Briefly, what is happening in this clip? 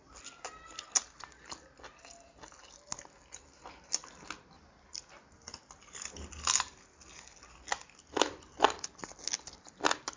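Close-miked eating sounds of two people biting and chewing roasted chicken pieces.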